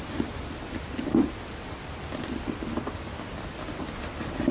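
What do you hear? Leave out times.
A Louis Vuitton coated-canvas Speedy bag being handled and turned.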